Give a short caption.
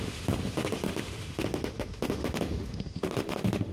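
Many consumer fireworks going off at once, a dense, rapid string of pops, bangs and crackles with no break.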